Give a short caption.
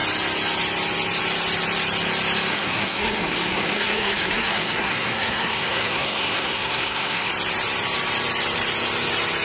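Heavy-duty electric drum floor sander with a 300 mm sanding drum running steadily while it sands old stained wooden floorboards down to bare wood: a constant motor hum under a high hiss of the drum on the wood.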